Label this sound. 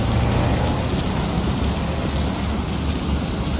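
rain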